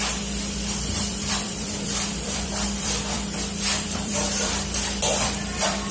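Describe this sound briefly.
Wooden spoon stirring and scraping farofa (manioc flour toasting with fried sausage) around a frying pan in soft, irregular strokes, over a faint sizzle.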